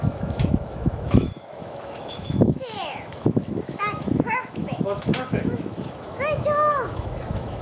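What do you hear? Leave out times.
Short unworded voice sounds, some high-pitched with rising and falling pitch, over scattered light knocks and shuffling as a metal garden arbor is handled and set in place.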